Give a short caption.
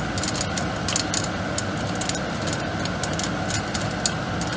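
Popcorn popping in butter in a glass-lidded pot on the stove.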